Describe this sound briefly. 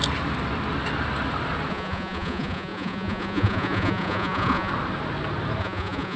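Small Mitsubishi sedan pulling away at low speed, its engine and tyres a steady low rumble that slowly fades as it moves off.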